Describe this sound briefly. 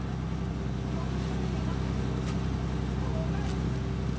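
Steady low drone of a boat's engine, heard from on board.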